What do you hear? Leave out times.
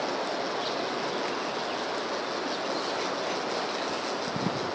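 Steady outdoor background hiss.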